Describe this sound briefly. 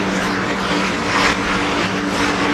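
A machine hum running steadily and evenly, a constant low drone over a hiss, like a motor running without change.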